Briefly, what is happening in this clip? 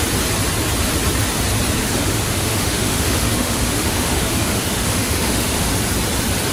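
Trümmelbach's glacier-fed waterfall thundering through its rock gorge inside the mountain.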